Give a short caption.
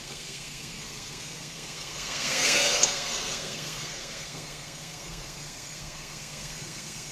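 Motorcycle engine of a kulong-kulong towing a car, running steadily ahead, heard from inside the towed car along with road noise.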